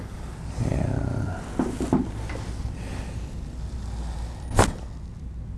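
Chiropractic neck adjustment: one sharp, loud crack of the patient's neck joints about five seconds in, after a few softer sounds of the head being positioned.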